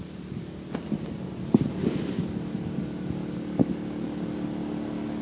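Muffled sound through a finger-covered microphone: a steady low hum from a neighbour's pressure washer, with a few sharp knocks of the finger shifting on the mic.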